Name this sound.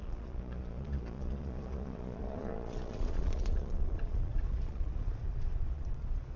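wind noise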